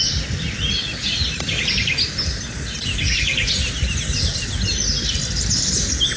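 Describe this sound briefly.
Several songbirds singing and chirping faintly, in overlapping short trills and calls, over a low background hush.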